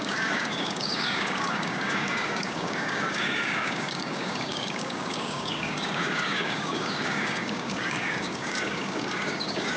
I got the ferry from Falmouth to St Maws in a stiff westerly wind, but on landing and only after a short walk I came across a lovely sheltered valley with a large Rookery in it. A small stream ran down the valley along side a small playground, and in the oak trees above were the young rooks in their nests. Sony M10 built-in mics.